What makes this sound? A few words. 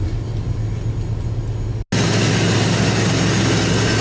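aircraft engine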